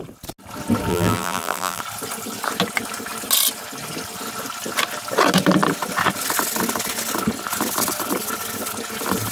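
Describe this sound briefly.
JCB random orbital sander sanding the scorched wood of a crate with a steady high whine.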